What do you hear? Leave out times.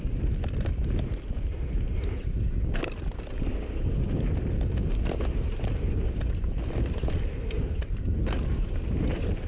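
Mountain bike riding fast down a dirt singletrack: a steady low rumble of tyres on packed dirt and wind on the microphone, with the bike rattling over bumps and a few sharp knocks as it hits them.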